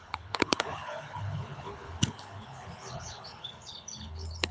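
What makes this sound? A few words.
scraping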